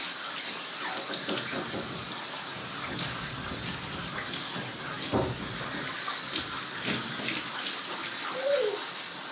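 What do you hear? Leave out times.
Water spraying from a handheld pistol-grip bath sprayer onto a dog's coat in a grooming tub.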